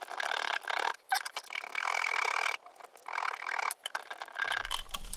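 Aerosol brake cleaner hissing in several short bursts, with scrubbing inside a brake caliper's piston bore.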